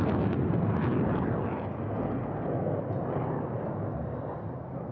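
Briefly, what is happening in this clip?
F-16 fighter jet's engine at takeoff power as the jet lifts off and climbs away.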